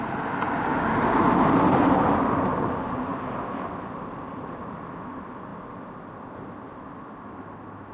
City Road At Night Ambience 2
The ambiance of an inner city street at night.